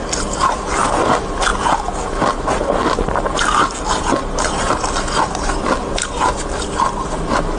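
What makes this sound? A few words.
frost scraping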